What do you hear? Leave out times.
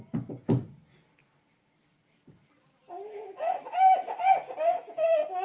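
Baby laughing at peek-a-boo.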